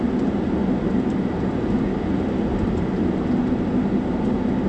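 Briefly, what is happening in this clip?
Steady low road and engine rumble inside a Mercedes-Benz car's cabin as it drives slowly along a city street.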